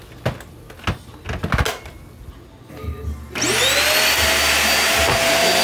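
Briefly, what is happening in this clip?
Several sharp clicks and knocks of plastic parts being handled.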